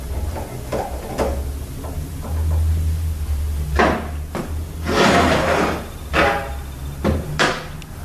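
Hand tools and small metal parts handled while bolts are fitted to a transmission valve body: scattered clicks and clinks, and a longer scraping rattle about five and a half seconds in, over a steady low hum.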